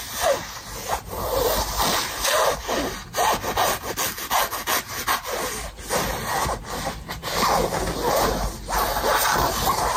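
Fingernails scratching and rubbing across a glossy fabric zippered pouch, with handling rustle, in a run of short irregular strokes about one or two a second.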